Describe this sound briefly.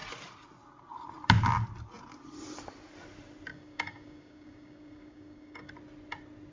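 Handling noise from a subwoofer's metal amplifier plate and its circuit boards being turned over in the hands.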